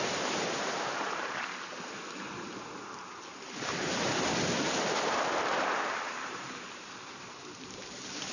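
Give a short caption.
Choppy sea washing.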